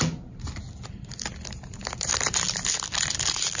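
Foil wrapper of a 2019 Upper Deck Disney trading-card pack crinkling and tearing open. It starts about two seconds in, after a few light clicks of cards being handled.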